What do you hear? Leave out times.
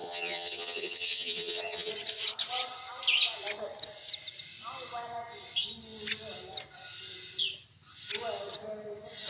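Sunbirds calling.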